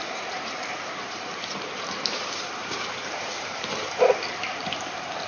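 Bengal cats eating, faint wet chomping with many small clicks, and a brief louder sound about four seconds in.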